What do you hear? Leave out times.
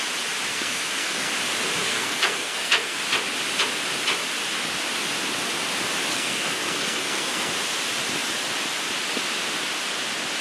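Ocean surf breaking on a beach, a steady wash of noise.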